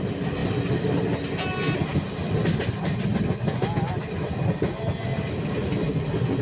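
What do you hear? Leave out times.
Express passenger train running at speed, heard from aboard: a steady rumble of wheels on the rails with irregular clickety-clack over the rail joints.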